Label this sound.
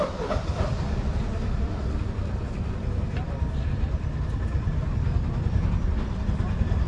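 tuk tuk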